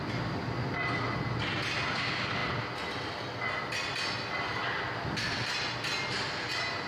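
Steady hum of a large weight room with a few short knocks about midway and near the end.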